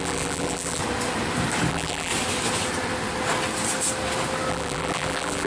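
A spoon scraping and stirring thick, sticky slime in a plastic bowl, a faint scratchy sound. Near the end there is one louder thump.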